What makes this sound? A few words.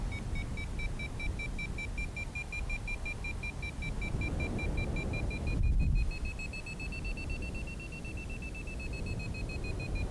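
variometer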